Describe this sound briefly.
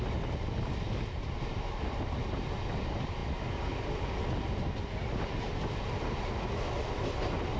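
A passenger train running along the track, heard from the coach side: a steady rumble of wheels on rails with a rush of air.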